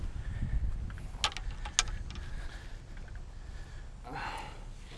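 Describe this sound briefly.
Golf iron shot off fairway grass: a sharp click as the clubface strikes the ball, with a low rumble around it. A few fainter ticks follow.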